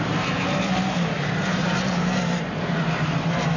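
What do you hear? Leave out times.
Big-block dirt modified race cars running at racing speed: a loud, continuous V8 engine drone whose pitch rises and falls slightly as the cars circle the track.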